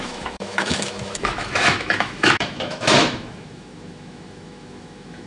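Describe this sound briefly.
Handling noise from a plastic-packed ready-meal tray and a microwave: a swish.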